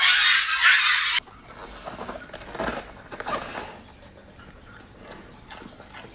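Husky puppies yipping in high, wavering cries that cut off abruptly about a second in. Then a golden retriever chews lettuce leaves, with quieter, scattered crisp crunches.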